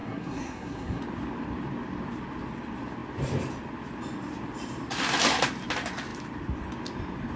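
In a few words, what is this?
pebbles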